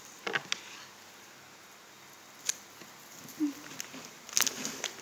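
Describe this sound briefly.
Red tinsel garland and plastic packaging rustling and crinkling as they are handled, with a few sharp clicks and knocks.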